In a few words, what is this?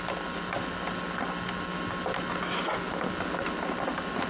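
clicks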